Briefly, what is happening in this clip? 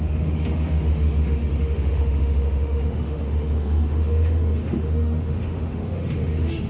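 Diesel engines of a tracked excavator and dump truck running steadily under load.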